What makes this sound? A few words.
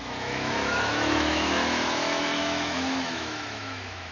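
kei truck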